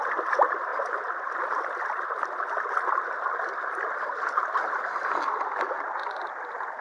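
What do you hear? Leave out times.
Shallow river water rushing and gurgling steadily over a rock ledge.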